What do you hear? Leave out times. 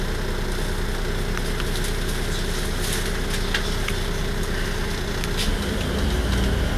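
Iveco Urbanway 12 city bus engine idling steadily at a stop, with a few sharp clicks.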